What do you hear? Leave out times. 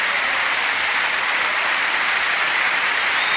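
Crowd applauding.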